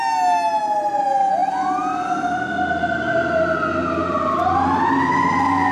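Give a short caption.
Fire engine responding with its mechanical Q siren wailing, winding up quickly and falling slowly, over and over.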